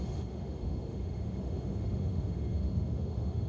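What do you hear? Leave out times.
Cabin noise of an Embraer 195 in its initial climb after takeoff: the twin GE CF34-10E turbofans at climb thrust give a steady, loud low rumble with a few thin, high whining tones over it, heard inside the cabin.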